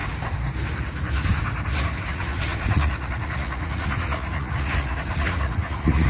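Two small black terriers panting with quick, rapid breaths over a low steady rumble.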